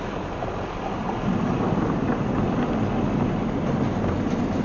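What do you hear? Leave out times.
Snow-removal truck running.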